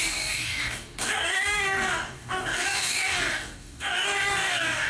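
Newborn baby crying: a run of about four long wails in a row, each broken by a quick breath.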